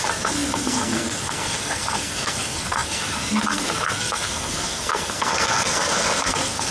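Small plastic toy figures and a plastic toy car being handled: scattered clicks and taps, then about a second of scraping from about five and a half seconds in as the car is pushed along.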